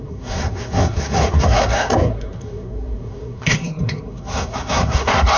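Knife slicing through half-thawed pork belly: a run of short sawing strokes, a quieter pause about halfway, then more strokes.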